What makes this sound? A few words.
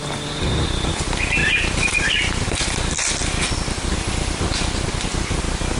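bird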